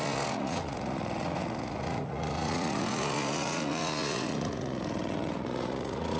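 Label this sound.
car engine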